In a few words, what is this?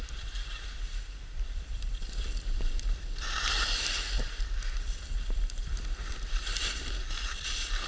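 skis on snow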